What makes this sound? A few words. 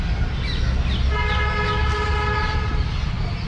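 vehicle horn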